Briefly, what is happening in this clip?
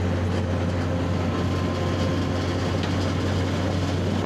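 Small motorcycle engine running steadily under way, with wind rushing over the microphone.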